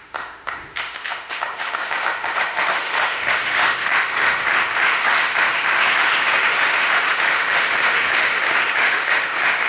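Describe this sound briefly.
Audience applauding.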